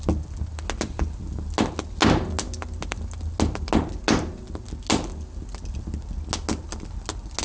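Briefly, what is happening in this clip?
A series of sharp knocks and clinks, about a dozen loud ones at irregular intervals with fainter ones between, over a low steady hum.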